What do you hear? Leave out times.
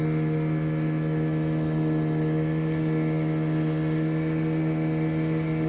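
Boat's outboard motor running at a steady speed: a loud, even engine hum at one fixed pitch.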